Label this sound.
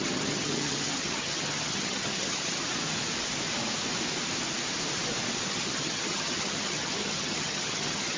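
piano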